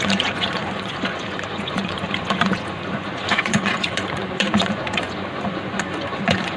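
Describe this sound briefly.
Water sloshing, splashing and dripping in a plastic bucket as a metal mesh strainer holding live catfish is dipped in and lifted out, the fish thrashing.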